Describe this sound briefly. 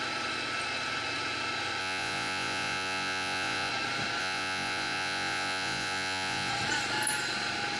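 Milling machine spindle spinning up and running with a steady motor whine while a twist drill cuts a vent hole in aluminium.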